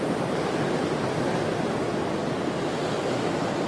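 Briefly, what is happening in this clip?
Ocean surf breaking and washing over a black lava-rock shore: a steady rushing of waves.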